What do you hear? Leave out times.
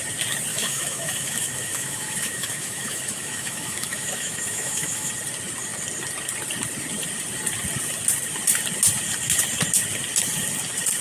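Sharp snaps and knocks from someone working through brush and sticks, over a steady high-pitched hiss.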